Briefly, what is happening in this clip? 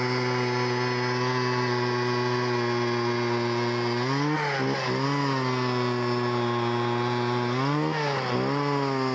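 Gas-powered ice auger running at high speed as its spiral bit drills through lake ice. The engine note stays steady.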